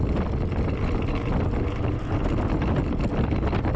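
Steady wind rush on the microphone mixed with low road rumble from an MS Energy X10 electric scooter riding along at speed.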